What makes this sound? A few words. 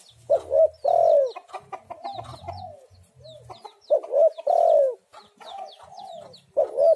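spotted dove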